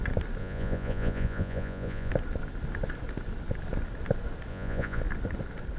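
Mountain bike rattling over a rough, leaf-covered forest trail: irregular clicks and knocks from the bike over a low rumble of tyres on dirt.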